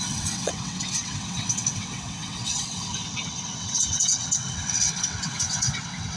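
Tractor engine running steadily, a low even hum, with scattered light crackles about two thirds of the way through.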